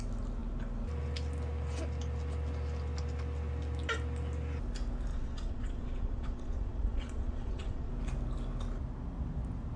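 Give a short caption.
Close eating sounds: chewing and biting on sauced fried chicken and rice.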